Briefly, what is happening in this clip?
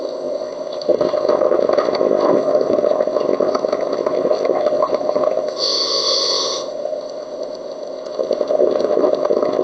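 Scuba diver breathing through a regulator underwater.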